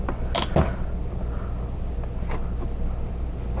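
Two sharp clicks in quick succession in the first second, the second the louder: a plastic brush cap being set back onto a small glass bottle. A few faint ticks follow.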